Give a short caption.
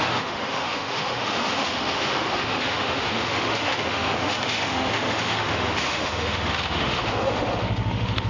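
Ski-Doo snowmobile engine running as the machine drives up.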